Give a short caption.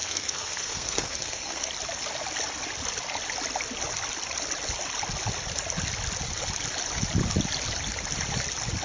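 Small snow-melt brook babbling and trickling over gravel, a steady rush of running water, with a few brief low rumbles.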